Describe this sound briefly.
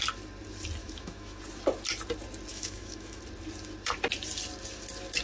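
Pieces of pressed tofu, torn by hand, dropping into a plastic blender jar of seasoned water: scattered soft plops and ticks over a low steady hum.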